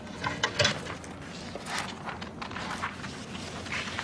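Light handling of sheets of paper: soft rustles and scattered small clicks, a few close together about half a second to a second in.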